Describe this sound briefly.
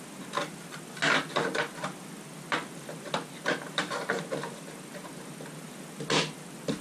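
Clicks, taps and knocks of roof rail parts and hardware being handled and fitted onto a Ford Bronco's hardtop, coming in small clusters.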